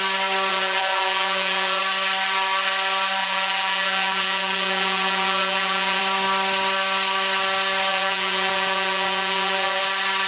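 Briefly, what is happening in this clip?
T-Motor U13 100kV brushless motor spinning a 29-inch three-blade carbon propeller at full throttle on a 12S battery: a steady, even hum of stacked tones over a rush of air from the prop.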